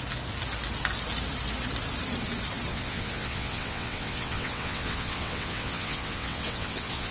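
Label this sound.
hail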